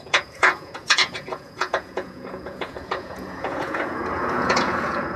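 Hand ratchet with a 13 mm socket on an extension clicking as it backs out the fuel filter bracket bolt: separate clicks at first, then a faster, steadier run of ratcheting for the last couple of seconds.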